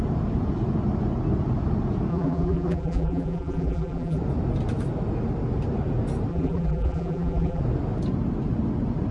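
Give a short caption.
Airbus A350-900 cabin noise in flight: a steady rush of airflow and engine noise.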